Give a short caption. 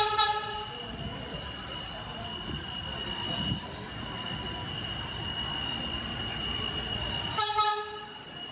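New York City subway train running with a steady high-pitched whine, sounding two short horn blasts.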